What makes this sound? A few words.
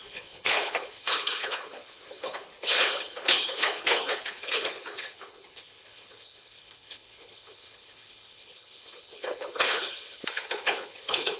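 hand tools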